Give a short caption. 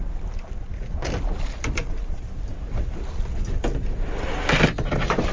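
Wind buffeting the microphone on a small boat at sea, a steady low rumble.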